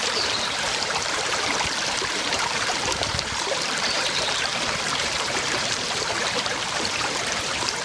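Shallow creek water running steadily over stones and pebbles.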